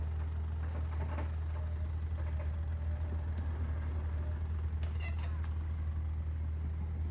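Jeep Wrangler engine running low and steady while the Jeep crawls slowly over creek rocks. A few brief clicks sound over the drone.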